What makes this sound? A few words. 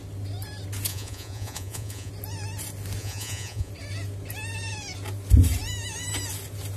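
kitten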